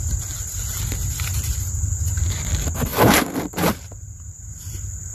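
Steady high-pitched chirring of insects, crickets or similar, in a summer garden. Two short, louder sounds break in a little past the middle.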